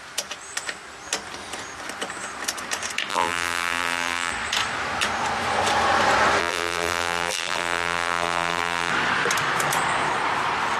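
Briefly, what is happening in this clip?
Irregular metallic clinks and taps of a socket wrench on the generator's carburetor and panel bolts.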